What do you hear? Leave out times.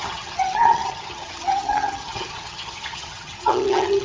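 Pool water splashing and sloshing as children and a dog swim, over the steady trickle of the pool's water jet.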